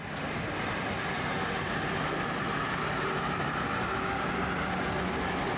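Passenger train rolling past close by on a curve: the steel wheels of stainless-steel streamlined coaches and a baggage car make a steady rumble and rail noise, dipping briefly just after the start and then holding even.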